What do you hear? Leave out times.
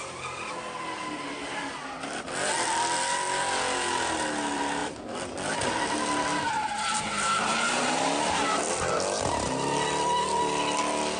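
Cars drifting in tight donuts: engines revving up and down again and again, with tyres squealing on the asphalt.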